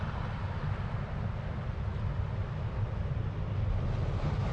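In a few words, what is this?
wind and surf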